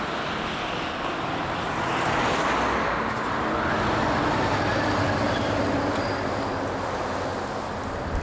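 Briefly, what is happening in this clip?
Scania V8 trucks driving past one after another, engines pulling steadily over tyre and road noise.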